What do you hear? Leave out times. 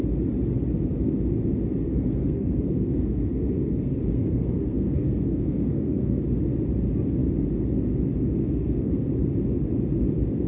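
Steady low noise of a jet airliner's engines and rushing air, heard inside the passenger cabin during the climb after takeoff.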